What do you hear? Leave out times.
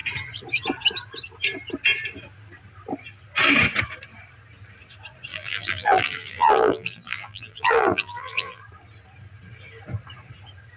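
Chickens calling: many short, high peeps of newly hatching chicks, with a few louder, lower calls from the broody hen sitting on them. A couple of sharp knocks and a steady high-pitched whine run underneath.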